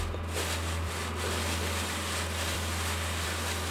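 Gloved hands rubbing dry carrot seed heads and chaff across the wire mesh of a coarse sieve: a faint, steady scratchy rasp, over a low steady hum.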